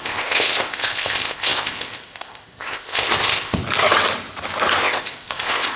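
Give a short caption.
Plastic candy wrappers of Bazooka Rattlerz chewy-candy bags crinkling and rustling as they are handled in disposable plastic gloves, in irregular bursts.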